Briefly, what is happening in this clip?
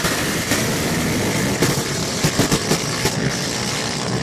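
A pack of racing quad bikes running together on a start line, a dense engine din.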